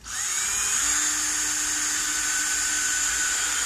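Cordless drill running under load into a wooden floor-frame joist, starting just after the beginning. Its whine rises briefly as the motor spins up, then holds steady.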